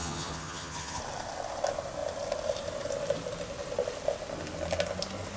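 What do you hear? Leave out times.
Banana milk poured from a jug into a home bakery's bread pan, splashing and gurgling as it fills the bottom of the pan.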